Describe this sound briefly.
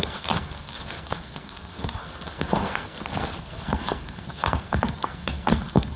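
Husky puppy gnawing a hard chew bone.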